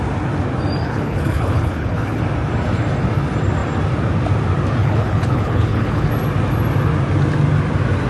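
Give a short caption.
Steady street ambience of road traffic in a city, a continuous low noise of passing cars with no single event standing out.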